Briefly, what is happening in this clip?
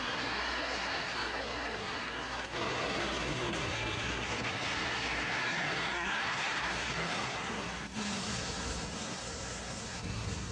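Street traffic: engines of buses and cars running and passing, swelling and fading several times over a steady noise bed, with a few sudden short breaks.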